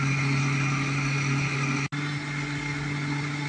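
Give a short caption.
Electric mixer grinder running steadily at speed, grinding coconut chutney ingredients with water in its stainless steel jar: a continuous motor hum and whir.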